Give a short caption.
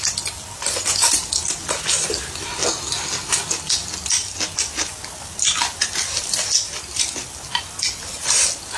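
Close-up eating sounds: a person biting and chewing mouthfuls of stir-fried food, with many quick wet clicks and smacks of the mouth. Now and then wooden chopsticks tap the ceramic bowl.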